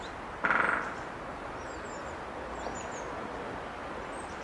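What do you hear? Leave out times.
Great spotted woodpecker drumming.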